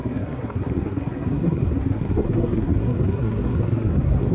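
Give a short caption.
Motorbike engine running while being ridden along a road, with wind buffeting the microphone.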